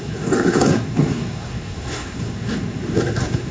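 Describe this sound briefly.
Scissors cutting through folded fabric: faint, irregular snips and scratchy blade-on-cloth sounds.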